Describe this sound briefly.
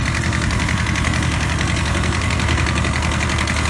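Vintage tractor engine running steadily as the tractor drives slowly past towing a boat on a trailer.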